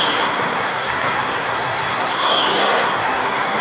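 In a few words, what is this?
bird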